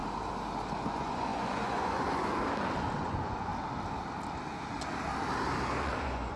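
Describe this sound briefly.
Road traffic on the adjacent bridge roadway.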